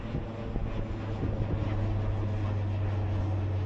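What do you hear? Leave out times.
Airplane flying overhead.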